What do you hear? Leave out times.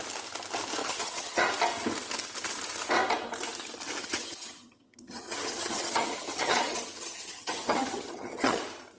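Rummaging in a plastic freezer drawer.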